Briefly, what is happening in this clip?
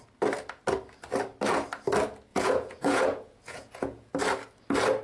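Gloved hands mixing and kneading wet cement in a plastic basin.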